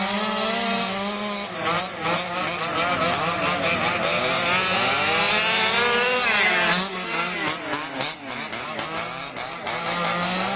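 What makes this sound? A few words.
RC car engine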